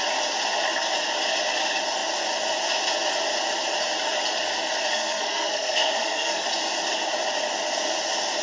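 Steady rushing noise of tsunami floodwater surging inland, an even roar that holds at one level throughout.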